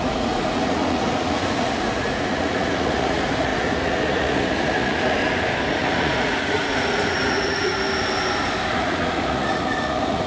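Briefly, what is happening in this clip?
JR Kyushu 783 series electric multiple unit pulling out of a station platform and gathering speed past the listener, a steady running noise with several high-pitched tones that slide in pitch.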